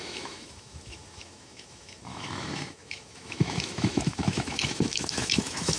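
Hoofbeats of a horse cantering close by on grassy ground: a quick, irregular run of thuds starting about three and a half seconds in.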